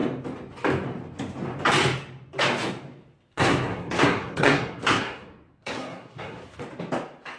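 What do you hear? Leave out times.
A long metal pry bar knocking and prying at wooden ceiling panelling and battens during demolition.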